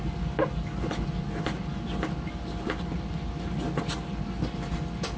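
Steel kitchen knife chopping a tomato on a wooden cutting board: unevenly spaced knocks of the blade striking the board, about two a second, over a faint steady hum.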